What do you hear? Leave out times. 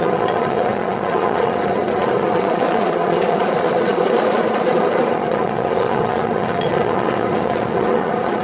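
Drill press running steadily, its thin cutting bit rasping into a block of sono kembang (angsana) hardwood held against it by hand, over a constant motor hum.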